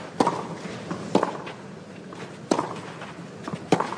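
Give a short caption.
Tennis ball struck by rackets in a baseline rally.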